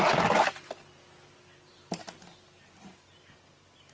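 A particleboard speaker template being flipped over and rubbed against a plastic door panel: a loud scraping rustle for the first moment, then a single light knock about two seconds in.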